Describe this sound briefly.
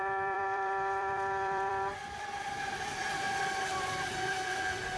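Radio-controlled racing boats running at speed.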